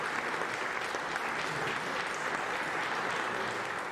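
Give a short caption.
Audience applauding steadily as the final organ chord dies away.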